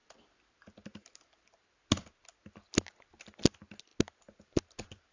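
Typing on a computer keyboard: a few light keystrokes, then from about two seconds in a run of separate, louder key presses.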